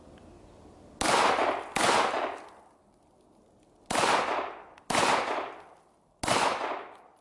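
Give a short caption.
A series of gunshots at a range, each trailing off in a ringing echo.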